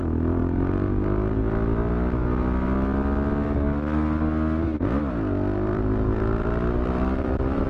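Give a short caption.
Supermoto motorcycle engine under way, heard close from the rider's seat.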